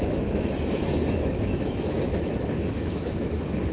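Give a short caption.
Freight train cars (tank cars and covered hoppers) rolling past close by: a loud, steady rumble of steel wheels on the rails, with scattered sharp clacks as wheels pass over the rail joints.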